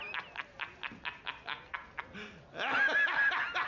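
A man laughing hard in quick staccato bursts, about six a second, swelling into a longer, louder laugh about three seconds in, then breaking back into short bursts.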